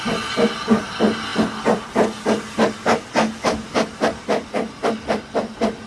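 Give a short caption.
Narrow-gauge steam locomotive, likely Blanche, hissing steam while standing.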